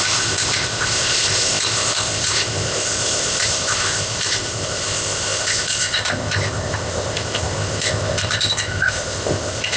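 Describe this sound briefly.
Stir-fried giblets sizzling in a hot pan while a spatula scrapes and clicks through them.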